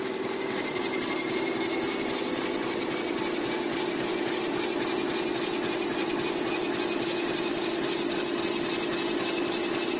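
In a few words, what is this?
diesel locomotive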